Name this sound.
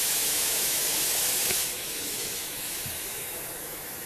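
hiss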